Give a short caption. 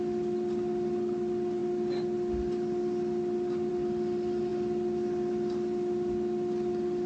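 A steady hum of fixed pitch, several constant tones together.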